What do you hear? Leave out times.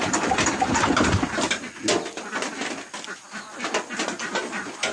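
Irregular light clicks and knocks from hands working on an old 8 hp diesel engine that is not yet running, with birds calling in the background.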